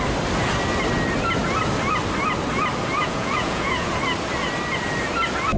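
Sea ambience of surf and wind, with birds calling over it in quick, repeated short calls. It cuts off suddenly about five seconds in, giving way to a low rumble.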